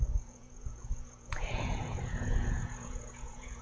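Crickets trilling steadily and high-pitched in the background, under a faint low hum. There are soft low bumps throughout and a single sharp click about one and a half seconds in.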